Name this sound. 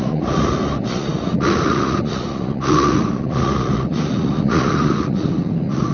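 breathing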